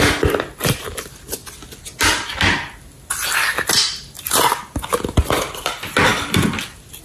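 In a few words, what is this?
plastic wrap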